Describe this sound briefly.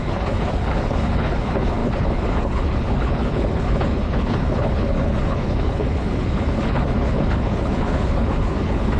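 Vehicle driving along a forest road.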